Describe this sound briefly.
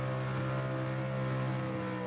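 Modified gas pulling truck's engine running hard at high revs under full load as it drags a weight-transfer sled. The note wavers and climbs slowly through the pull.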